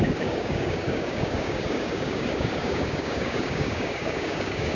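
Steady rushing noise of sea surf and wind on a beach, with wind buffeting the microphone.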